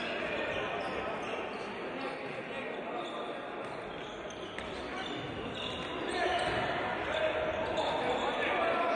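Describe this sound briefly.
A handball bouncing on a wooden sports-hall floor during play, amid indistinct shouting voices in a large, echoing hall.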